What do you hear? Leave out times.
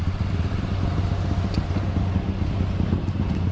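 Motorcycle engine running with road and wind noise.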